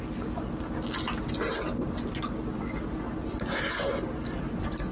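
Close-up chewing of soft, creamy chicken and rice eaten by hand, with wet squishy mouth sounds and lip smacks. A single sharp click about three and a half seconds in.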